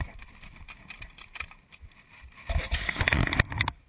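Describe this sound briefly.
Soft rustling and clicks of riding gear being handled on a gravel road.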